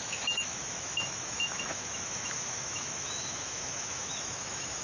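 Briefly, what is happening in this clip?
Steady high-pitched chorus of insects.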